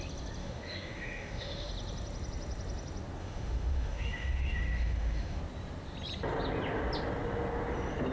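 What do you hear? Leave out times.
Wild songbirds singing and calling: repeated fast trills and short chirps, several birds overlapping.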